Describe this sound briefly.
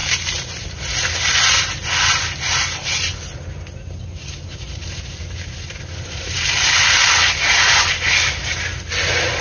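Crumbled cornstarch pieces squeezed and crushed by hand: repeated bursts of crisp crunching and powdery rubbing, with a few quieter pauses between handfuls.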